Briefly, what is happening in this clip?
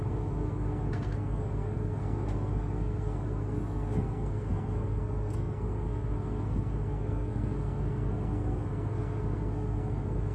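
Excursion boat's engine running steadily under way, a low, even drone with a faint steady hum above it.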